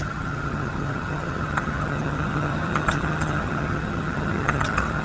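Scattered, irregular clicks of a computer keyboard and mouse during code editing, over a steady low hum.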